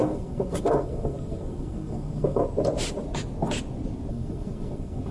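Light, irregular taps, clicks and scrapes from a small medicine container or dropper being handled as liquid dog vitamins are mixed.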